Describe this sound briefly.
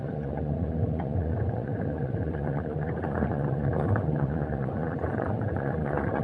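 Tyres of a battery-powered two-wheeler rolling steadily over a packed dirt forest road, a continuous rumble, with a steady thin whine from its electric motor running at constant speed.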